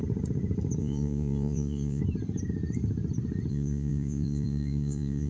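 Wind buffeting the microphone as a steady low rumble, with faint, scattered high chirps above it.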